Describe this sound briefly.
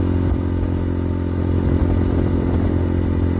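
GPX FSE 250E dual-sport motorcycle's single-cylinder engine running under way.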